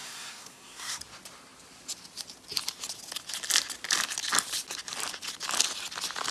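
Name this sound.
paper liner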